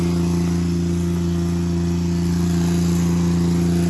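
An engine running steadily at an even, unchanging pitch, a constant drone.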